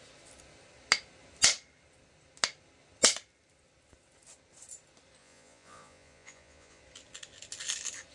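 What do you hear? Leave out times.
Flint knapping: sharp, irregular clicks of an antler punch striking a flint piece as flakes are driven off, about a dozen strikes, some in quick pairs, with faint handling rustle between. The flint is very crumbly and powdery.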